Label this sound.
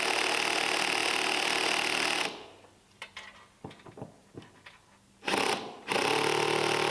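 cordless drill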